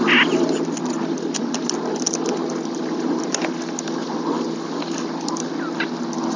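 Small plastic clicks and taps as an indicator-stalk switch and clock-spring assembly is handled and offered up to the steering column, the sharpest click about one and a half seconds in and another near the end, over a steady low hum.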